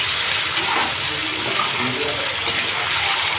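Paneer cubes frying in hot oil in a wok, a steady sizzle, while a slotted spoon stirs them.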